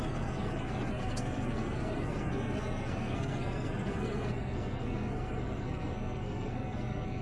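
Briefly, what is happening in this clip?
Combine harvester running, heard from inside the cab: a steady machine drone with a low hum.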